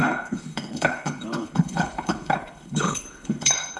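Metal hand tools clinking and clattering as they are handled on a workbench, with a few ringing metallic clinks about three seconds in, and low voice-like sounds underneath.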